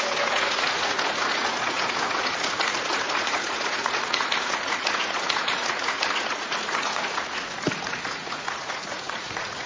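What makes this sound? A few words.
audience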